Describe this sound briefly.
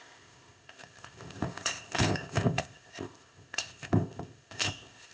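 Flat-blade screwdriver prying at a hard plastic BottleLox security cap on a whisky bottle: irregular sharp clicks and knocks of the metal tip against the plastic.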